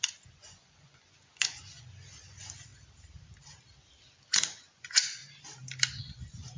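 Scattered metal clicks from a metal-bodied manual staple gun as the wire loop locking its handle is worked free, with the sharpest click about four seconds in as the spring-loaded handle is released and swings open.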